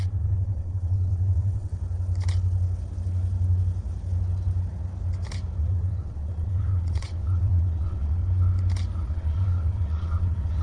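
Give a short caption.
A steady low hum with a handful of sharp clicks.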